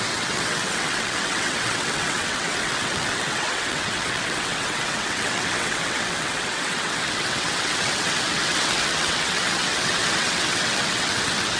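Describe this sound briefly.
The Arve river in flood, its fast, muddy water rushing steadily below a bridge.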